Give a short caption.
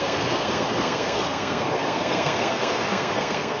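Ocean surf washing up a sandy beach: a steady rush of breaking waves and foaming wash in the shallows, with some wind on the microphone.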